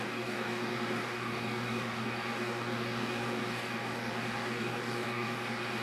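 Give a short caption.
Metal lathe starting up and running at steady speed, a steady hum with a high whine.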